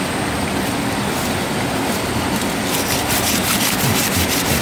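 Rustling and a quick run of crisp snaps as grass and small plant stems are cut and pulled up from the turf, starting about halfway in, over the steady wash of a flowing river.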